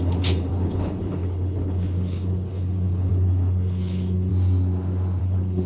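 Steady low rumble and hum of a moving gondola cabin, heard from inside. A few sharp clicks come near the start and again about five and a half seconds in.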